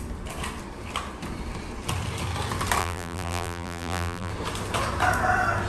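Battery-powered remote-control toy car running, its small geared motor whirring with scattered clicks and knocks. A low hum joins about one and a half seconds in, and a steady higher tone comes in about four and a half seconds in.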